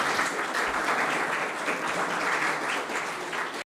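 Audience applauding, a dense steady patter of many hands clapping that cuts off suddenly near the end.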